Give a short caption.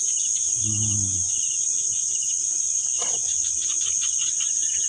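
Dense chorus of crickets and other night insects: a steady, high-pitched drone.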